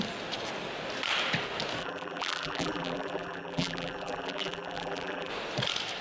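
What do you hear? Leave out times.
Badminton rackets striking a shuttlecock in a rally: a series of sharp, irregularly spaced hits over a steady arena crowd hum.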